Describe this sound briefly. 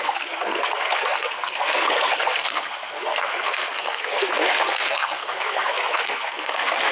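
Water splashing and trickling around a kayak's paddle and hull as it is paddled steadily. The splashing swells and eases in a regular stroke rhythm.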